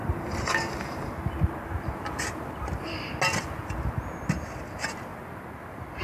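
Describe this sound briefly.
Shovel digging in dry dirt: the blade strikes and scrapes the ground in several separate strokes.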